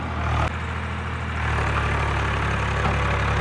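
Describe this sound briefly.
Swaraj 744 tractor's three-cylinder diesel engine running steadily under load while dragging a rear leveling blade through loose soil.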